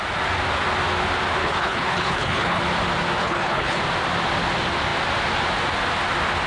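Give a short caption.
Diesel locomotive engine running steadily.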